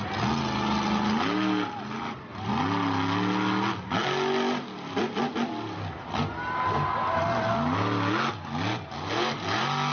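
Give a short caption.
Monster truck engine revving hard, its pitch climbing and dropping again and again as the throttle is blipped.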